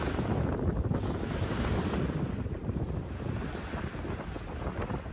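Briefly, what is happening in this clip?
Wind buffeting the microphone over water washing and splashing along a moving ferry.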